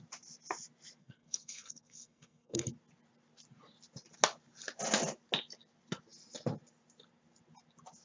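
Trading cards being handled and slid into plastic sleeves and clear card holders: scattered light clicks, rustles and scrapes, the loudest a little over two seconds in and around four to five seconds in, over a faint steady hum.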